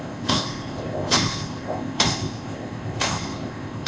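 Palm oil processing machinery running, with a sharp knock repeating a little more than once a second, each dying away briefly, over a steady running noise.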